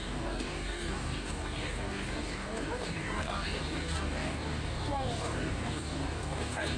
sunday afternoon, walk along the so called flowmarkt, a recently established second hand market. significant for the ongoing change of this quarter.
Berlin, Germany